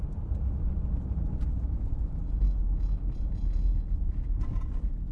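A car driving along a road, heard from inside the cabin: a steady low rumble of tyres and engine, with a few faint light ticks.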